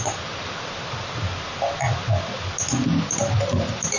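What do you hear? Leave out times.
Computer mouse clicking: a few separate clicks.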